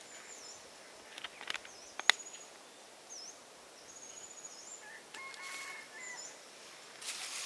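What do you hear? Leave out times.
Birds calling in short repeated notes and chirps while a plastic bag rustles as it is handled.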